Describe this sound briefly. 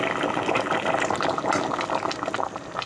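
Pot of fresh bamboo-shoot curry boiling.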